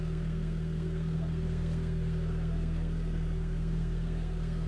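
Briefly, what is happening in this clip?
Motorized bangka's engine running at a steady, unchanging speed, a low hum with an even hiss of water and wind above it.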